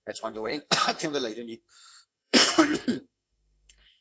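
A man clears his throat with a cough about two and a half seconds in, after a second or so of short voiced sounds.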